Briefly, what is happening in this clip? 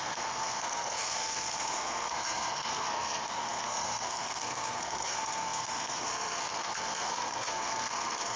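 Iguana meat sizzling on a charcoal grill over live coals and flames, with a steady hiss and frequent irregular pops and crackles. A faint steady hum runs underneath.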